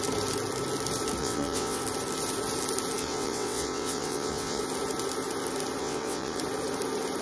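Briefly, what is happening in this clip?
Sliced onion, garlic and ginger frying in hot oil in a nonstick wok: a steady sizzle with fine crackles.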